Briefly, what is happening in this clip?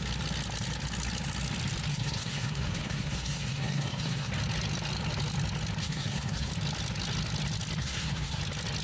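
Radial piston aircraft engines of a North American T-6 trainer and a Gloster Gauntlet biplane running at low power on the ground, idling and taxiing as a steady low drone.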